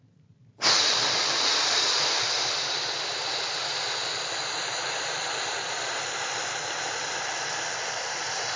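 A man's long, hissing exhale, starting abruptly about half a second in and held steadily, loudest at its start. It is the exhale of a deep diaphragmatic breathing exercise, pressing the air out to contract the front of the core.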